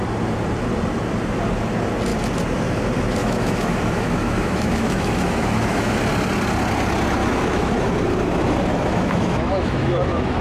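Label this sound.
traffic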